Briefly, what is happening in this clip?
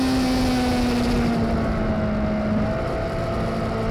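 Onboard sound of a track-ridden motorcycle's engine, climbing in pitch under acceleration and dropping back as it slows, several times over. Wind rushes over the microphone in short gusts.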